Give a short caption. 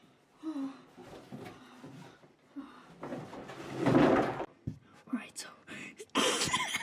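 A boy's voice mumbling, laughing and coughing, with the cardboard of a large shipping box rustling and bumping as he climbs into it.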